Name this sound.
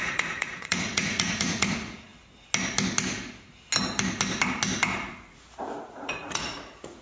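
hammer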